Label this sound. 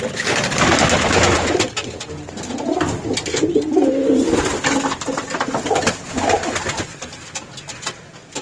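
pigeon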